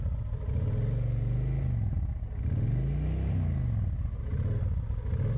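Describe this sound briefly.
Cruiser motorcycle engine revved over and over.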